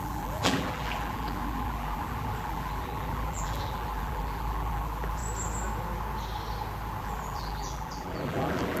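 Steady low outdoor rumble with a single short, sharp swish about half a second in, just after a carp rod has been cast. A few short bird chirps follow, and the background changes near the end.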